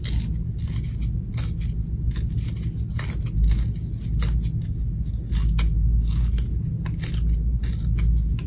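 Thin paper being torn slowly by hand: a faint run of small, irregular crackles.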